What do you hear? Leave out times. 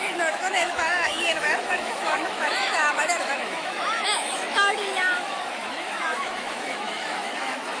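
A large crowd of many voices talking and shouting at once.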